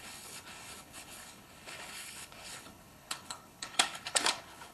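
Paper towel rustling as it wipes a metal oil dipstick, then the dipstick scraping and clicking back into its tube on a lawn tractor engine, with a quick run of sharp clicks in the second half.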